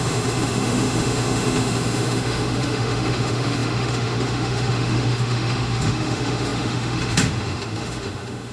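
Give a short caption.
South Bend 9-inch lathe running under power, a steel shaft spinning in the four-jaw chuck while the tool takes a light skim cut, with a steady mechanical hum.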